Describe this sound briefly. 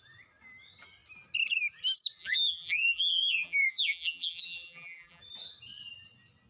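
Male Oriental magpie-robin singing.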